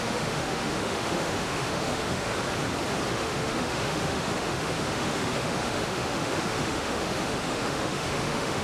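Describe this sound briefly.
Double waterfall pouring over rock ledges: a steady, even rush of falling water.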